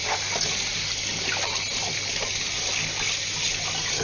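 Kitchen sink tap running steadily as hands are washed under it, with a few light knocks against the sink.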